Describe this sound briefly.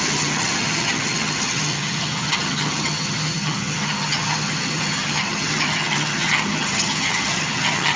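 Hitachi ZAXIS 210F excavator's diesel engine running under hydraulic load as its bucket pulls large rocks from a steel dump-truck bed, with scraping and knocks of stone on metal.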